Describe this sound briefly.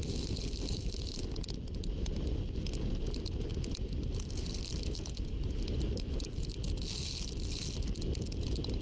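A volcano board sliding fast down loose volcanic gravel: a steady loud scraping with a dense crackle of grit and small stones, over a low rumble of wind buffeting the camera microphone.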